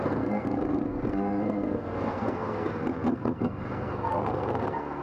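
Dirt bike engine running under changing throttle while riding, with a few sharp knocks; it settles to a steadier note near the end.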